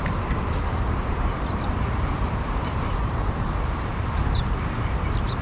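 Steady wind rumble buffeting the microphone, with a few faint high ticks scattered through it.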